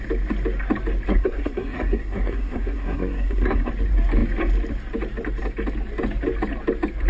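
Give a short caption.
A motorboat running slowly through calm harbour water, with a low steady rumble, water sounds around the hull and indistinct voices mixed in.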